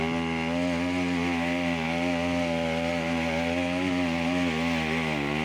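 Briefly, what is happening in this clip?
Small motorcycle engine running steadily, its pitch rising and falling slightly throughout.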